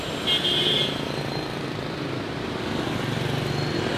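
Motor scooters passing close by on a city street, their small engines running with a steady hum of traffic. The engine sound swells as a bike passes near, about three seconds in. A brief high tone sounds about half a second in.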